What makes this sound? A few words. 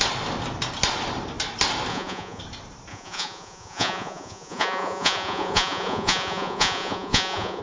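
hammer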